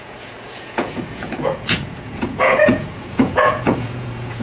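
Short animal calls, two or three about a second apart, starting a second or two in, with a few sharp clicks among them.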